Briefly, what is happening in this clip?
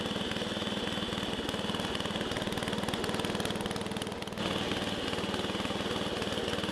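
1967 Montgomery Ward Squire 10 garden tractor's engine running steadily as the tractor is driven, heard close up from the seat.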